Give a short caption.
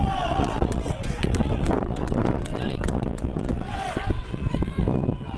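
Shouting voices on a football pitch, several calls overlapping, over a steady low rumble.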